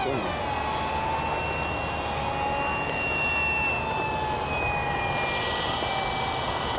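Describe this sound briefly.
Alpha MiG-15 RC jet's electric ducted fan, on its stock 4900 kv motor, whining in flight.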